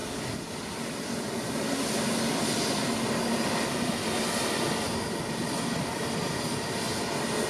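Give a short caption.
Airbus A320neo's CFM LEAP-1A turbofan engines spooling up to take-off power.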